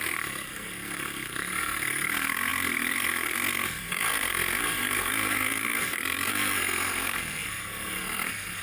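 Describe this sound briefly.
Honda ATV engine on the move, revving up and down.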